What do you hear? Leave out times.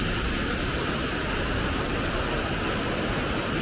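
Ocean surf breaking over a rocky shore, a steady wash of wave noise, with wind rumbling on the microphone.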